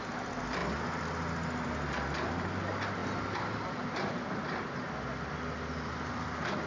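Heavy diesel trucks running and manoeuvring at low speed, a steady low engine drone with a few sharp knocks scattered through it.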